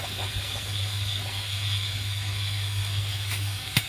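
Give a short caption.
Shallow stream water lapping and trickling as a hand moves in it, setting a plastic-bottle fish trap.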